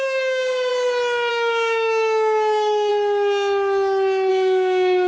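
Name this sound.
air raid siren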